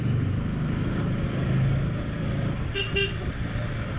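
Motorcycle engine running at low speed, with a steady drone. About three seconds in, a horn gives two short toots in quick succession.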